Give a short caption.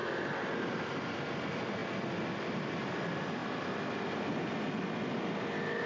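Small scooter-type motorcycle's engine running at a steady cruise. Its hum drifts slightly up and down in pitch over a constant rush of wind and road noise.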